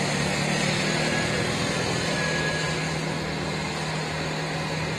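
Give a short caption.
Two small youth ATV (quad) engines racing at speed.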